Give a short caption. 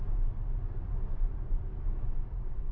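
Road noise heard inside a Tesla electric car driving on a wet road: a steady low rumble with tyre hiss.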